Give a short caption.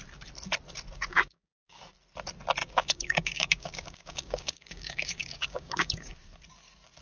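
Close-miked ASMR eating: wet, smacking chewing of spicy webfoot octopus, beef and rice, with dense clusters of sharp clicks, broken by a few brief silences.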